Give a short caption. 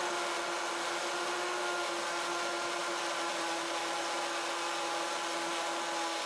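Cordless 20V drills boring into a cement block with a 3/8-inch masonry bit. The motors run at a steady whine under continuous load, with grinding noise from the bit in the block.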